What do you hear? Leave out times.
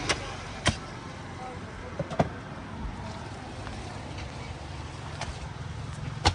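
Heavy knife chops striking a wooden chopping block as a large fish is cut: a handful of single sharp knocks, spaced irregularly.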